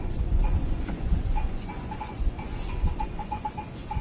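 Bells on a grazing flock of sheep clinking faintly and irregularly, over a low, uneven rumble.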